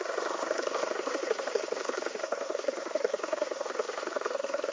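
Cast cylinder head being scrubbed back and forth on 220-grit sandpaper over a flat glass sheet, hand lapping the warped deck flat. It makes a steady, rapid, evenly pulsing rasp.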